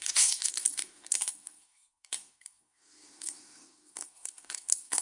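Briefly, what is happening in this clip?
Clear plastic wrapper of a dishwasher tablet being torn open and crinkled: a long run of crackling.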